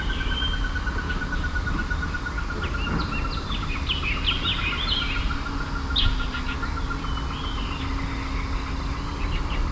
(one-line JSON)
{"title": "草楠濕地, Puli Township, Nantou County - in the wetlands", "date": "2016-03-27 09:06:00", "description": "in the wetlands, Bird sounds", "latitude": "23.95", "longitude": "120.91", "altitude": "584", "timezone": "Asia/Taipei"}